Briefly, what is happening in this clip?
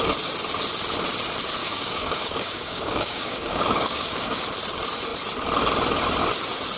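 3M Performance HVLP spray gun hissing steadily as it sprays single-stage urethane paint.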